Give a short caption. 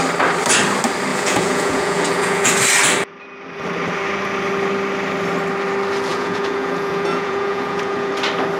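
Industrial plant machinery with belt conveyors, rollers and chutes running steadily: a constant machine hum with irregular knocks and rattles throughout.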